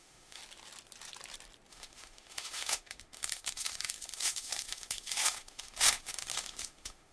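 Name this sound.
plastic wrapper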